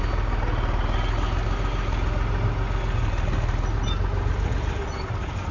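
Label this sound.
tractor engine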